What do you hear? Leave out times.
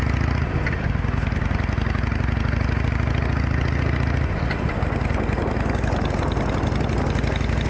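2009 Harley-Davidson 883 Iron's air-cooled V-twin idling.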